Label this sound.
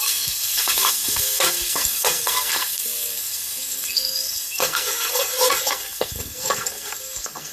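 frying food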